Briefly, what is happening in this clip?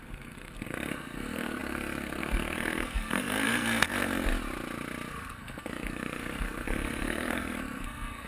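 Dirt bike engine revving up and dropping back repeatedly as it is ridden through the gears over a rough trail, with occasional knocks and rattles from the bike over bumps.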